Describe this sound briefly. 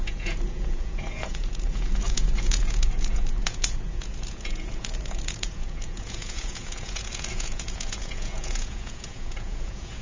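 Pancake batter frying in hot fat on a flat nonstick pan: a steady sizzle full of small, sharp crackling pops.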